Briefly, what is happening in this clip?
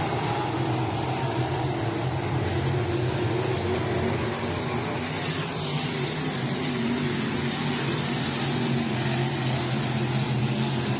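A field of dirt late model race cars at racing speed around a dirt oval, their V8 engines blending into one loud, continuous drone that swells and eases slightly as the pack comes round.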